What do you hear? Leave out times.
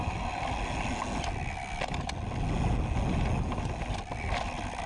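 Propain Tyee mountain bike descending a dirt downhill trail at speed: a steady rumble of knobby tyres on dirt and wind on the microphone, with sharp knocks and rattles as the bike hits bumps.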